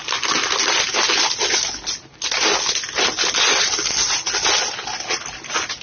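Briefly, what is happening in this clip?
A crinkly plastic snack bag crumpled and folded shut by hand.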